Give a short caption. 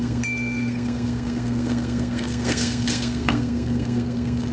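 Tomato-based barbecue sauce simmering in a stainless steel skillet on a gas stove.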